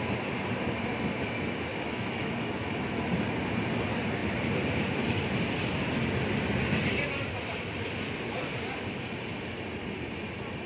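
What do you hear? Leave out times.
Janshatabdi Express passenger train pulling into the station, its coaches rolling past with wheels rumbling on the rails and a high squeal of braking wheels.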